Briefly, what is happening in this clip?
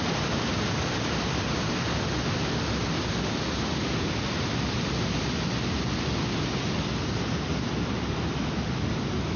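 Water rushing steadily over a river weir, a constant noise of falling water.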